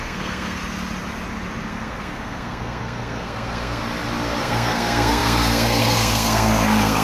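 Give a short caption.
Road traffic noise swelling steadily.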